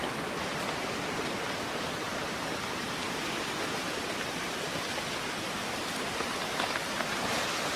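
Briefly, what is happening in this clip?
Water rushing over rocks in a creek, a steady hiss with no clear events.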